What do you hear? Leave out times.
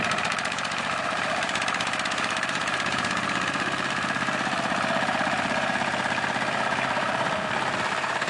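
A two-wheel walking tractor's single-cylinder diesel engine running continuously while it hauls a loaded rice trailer through mud.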